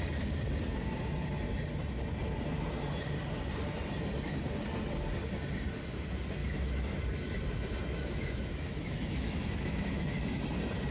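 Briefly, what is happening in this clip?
Freight cars rolling past on steel wheels: a steady rumble and clatter over the rails, with a faint high squeal from the wheels coming and going.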